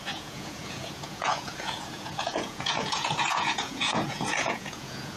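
A cardboard display card with metal pin badges being handled in and against a cardboard box: a series of short knocks, clicks and scrapes, bunched in the second half.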